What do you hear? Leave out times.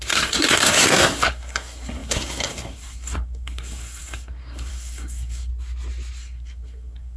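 Packaging of a GoPro Hero 11 being handled and opened by hand.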